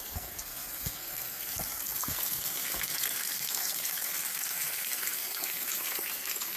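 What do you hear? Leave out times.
Rushing creek water running in good flow.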